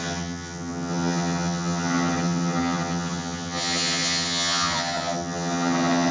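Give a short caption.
Jeep Wrangler TJ engine revving up and down under load as the Jeep climbs out of a deep sandy rut.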